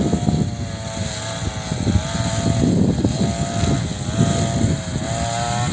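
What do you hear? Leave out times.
Petrol brush cutter running while it cuts grass.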